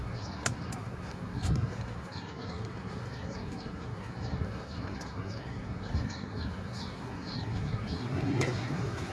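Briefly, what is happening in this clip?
Many small birds chirping in the trees, a dense stream of short high chirps, over a low steady rumble of road traffic.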